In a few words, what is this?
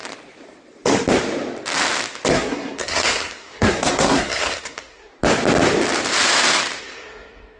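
firework cake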